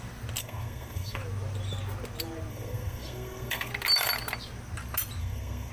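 Small loose metal parts and tools clinking as they are picked up and handled, a quick cluster of clinks about three and a half seconds in and single sharp clicks after it, over a low steady background hum.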